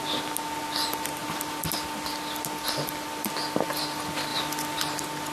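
Small, sharp, irregular clicks and scratches of a metal mesh strap being worked into the lug of an Amazfit Bip smartwatch's plastic case by hand, over a faint steady hum.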